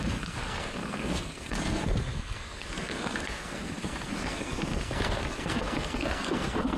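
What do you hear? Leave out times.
Mountain bike ridden fast down a dirt forest trail: tyres running over the dirt and wind buffeting the microphone, with a few sharp knocks from bumps.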